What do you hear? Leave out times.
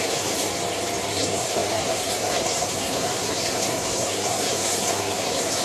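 Kitchen tap running steadily, a continuous even rush of water, over a low steady hum.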